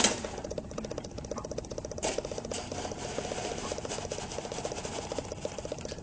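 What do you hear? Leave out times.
Shredded cheese being sprinkled by hand onto a casserole in a metal baking pan: light pattering and rustling.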